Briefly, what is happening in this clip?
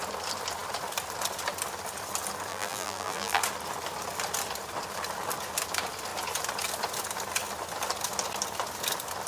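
Fire crackling: a steady hiss with many small sharp pops scattered irregularly through it, a few of them louder.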